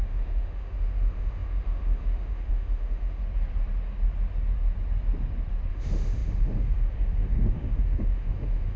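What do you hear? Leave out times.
Low, steady rumble of the 24,000 TEU container ship HMM Southampton's engine as it passes close.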